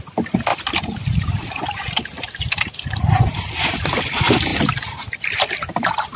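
Sea water sloshing and trickling against a small outrigger boat as a fishing net with floats is hauled in, with scattered faint clicks and knocks.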